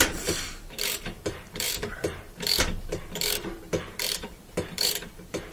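Ratchet wrench with a 17 mm socket clicking in repeated back-and-forth strokes, about two clicks a second, as it turns the rotor bolt off a washing machine's direct-drive motor.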